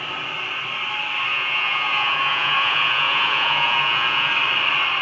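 Steady room noise: an even hiss with a low hum under it.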